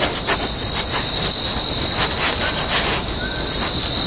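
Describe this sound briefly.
Night insects trill steadily on one high pitch, with irregular light scratches and clicks from a Chinese pangolin working its snout at a papery tree-ant nest.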